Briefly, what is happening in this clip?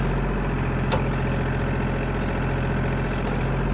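Tractor engine running steadily at a constant speed, with a few light knocks over it.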